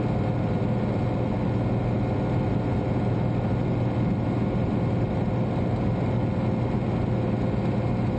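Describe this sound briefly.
Cessna 210 Turbo's turbocharged six-cylinder piston engine and propeller running steadily in flight, heard as a constant drone inside the cabin.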